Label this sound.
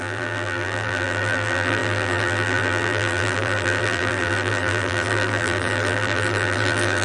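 lathe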